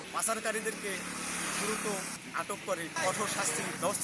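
Speech in short phrases over the steady low hum of a running vehicle engine.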